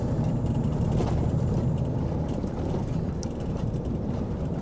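Truck's diesel engine running steadily, a low hum heard from inside the cab of a milk tanker truck.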